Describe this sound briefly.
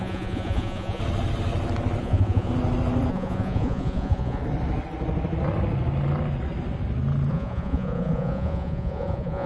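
Off-road race trucks' engines running hard, the pitch climbing and falling over and over as the throttle comes on and off.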